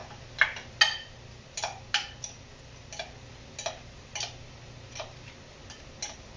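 A utensil clicking and scraping against a small glass bowl as chunky tomato salsa is stirred: about fifteen sharp, uneven clicks.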